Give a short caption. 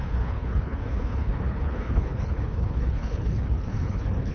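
Steady low rumbling background noise, with a few faint high chirps now and then.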